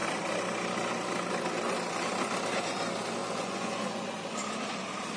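Swaraj 744 FE tractor's three-cylinder diesel engine running steadily under load as it pulls a trolley heaped with soil.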